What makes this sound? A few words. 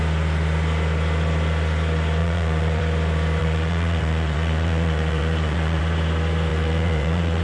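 tractor engine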